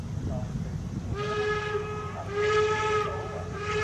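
Steam locomotive whistle blowing two short blasts, the first about one and a half seconds in, over the low rumble of the working locomotive.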